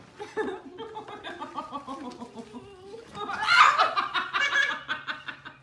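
Laughter that swells into a loud burst about halfway through, then breaks into quick repeated ha-ha pulses that die away.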